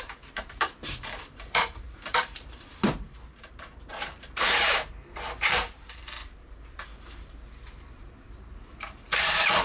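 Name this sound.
drill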